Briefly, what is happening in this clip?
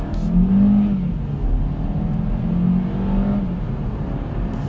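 Kia ProCeed 1.5 T-GDi turbocharged four-cylinder petrol engine, heard from inside the cabin, accelerating hard from almost a standstill.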